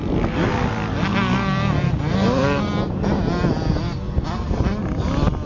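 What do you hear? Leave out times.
Motocross dirt bike engines revving up and down as bikes race around the track, the pitch rising and falling with each throttle change.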